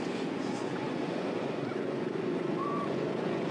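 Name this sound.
engine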